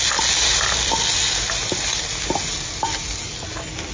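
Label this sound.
frying food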